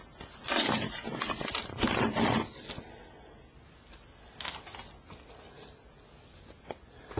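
Handling noise: rustling and scraping with sharp clicks as the camera is moved about and a wooden fingerboard is picked up. There are two loud bursts about a second and a half and two seconds in, then fainter scattered clicks.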